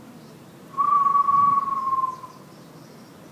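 A person's clear, high whistle-like tone, starting about a second in and held for about a second and a half, sinking slightly in pitch as it fades. It is a healing sound given during an in-water massage.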